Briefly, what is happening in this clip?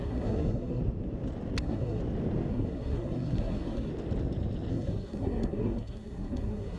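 Wind buffeting a helmet-mounted action camera's microphone at downhill mountain-bike speed, mixed with the rumble of tyres and the rattle of the bike over a dirt and gravel trail. A few sharp clicks stand out from the steady noise.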